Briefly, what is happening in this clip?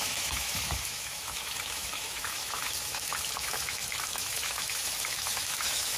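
Battered sweet potato sticks and shrimp deep-frying in a pan of hot oil: a steady sizzle with dense crackling pops.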